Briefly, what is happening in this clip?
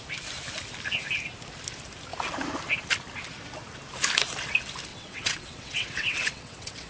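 Water trickling and dripping through a hand net heaped with wet pond weed, with irregular sharp clicks and small splashes all through, and short bird calls in the background.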